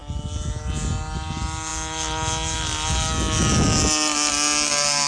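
DLE 40 twin-cylinder two-stroke gas engine of a giant-scale RC plane running in flight overhead, a steady propeller drone whose pitch wavers slightly. A heavy low rumble covers it until about four seconds in, then cuts off suddenly, and the drone carries on, slowly fading.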